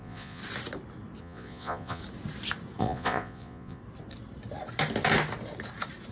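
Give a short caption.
Hands scoring and folding a small piece of cardstock to form a narrow gusset: soft paper scrapes and rustles.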